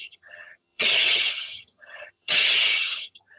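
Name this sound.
whispering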